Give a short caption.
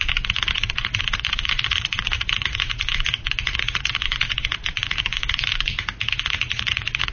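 Fast typing on a GHS.RAR mechanical keyboard with lubed Gateron Oil King linear switches on a POM plate and GMK Hammerhead keycaps: a rapid, continuous stream of keystrokes.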